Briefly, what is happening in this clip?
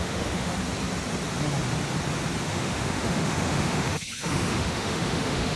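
Waterfall: a steady rush of water falling over rocks.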